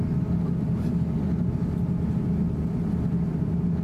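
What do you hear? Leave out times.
Cabin noise of an Airbus A350-900 taxiing: a steady low hum of its Rolls-Royce Trent XWB engines at taxi power and the cabin air, heard from inside the cabin, with a few faint clicks.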